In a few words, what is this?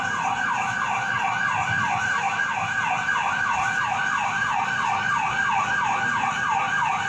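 siren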